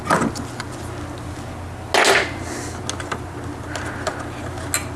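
Small clicks of wire connectors being pulled off the ignition coil of a Stihl BR800 backpack blower, with one louder sharp clack about two seconds in, over a low steady hum.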